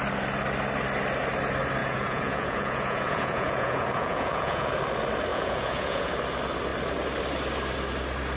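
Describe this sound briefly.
Helicopter hovering low with its rotor and turbine running steadily while its underslung firefighting water bucket is filled and lifted.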